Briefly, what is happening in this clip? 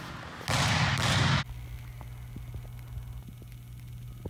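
Basketball workout in an echoing gym: a ball thudding on the hardwood court.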